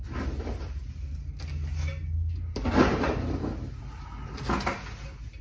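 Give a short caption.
Fingers spreading and pressing gritty bonsai soil of baked clay (Turface) and composted mulch inside a concrete bonsai pot: a series of uneven dry scraping rustles.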